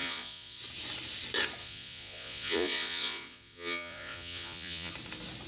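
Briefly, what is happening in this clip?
Chopped vegetables sizzling in hot oil in a steel pot while a metal spoon stirs them, scraping and knocking against the pot several times.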